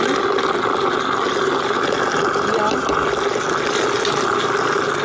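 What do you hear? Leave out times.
Steady background noise with a few light clicks of a metal spoon against a plastic blender jar of garlic paste.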